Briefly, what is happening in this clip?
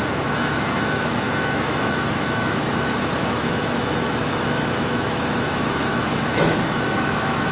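Steady hum of laboratory machinery and ventilation.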